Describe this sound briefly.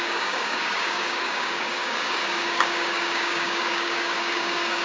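Shop-Vac canister vacuum running with its electric power head being pushed over a hard floor.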